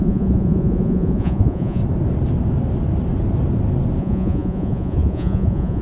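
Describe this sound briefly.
Steady airliner cabin noise from a window seat beside the wing: jet engines and air rushing past the fuselage, a deep, even rumble during the descent.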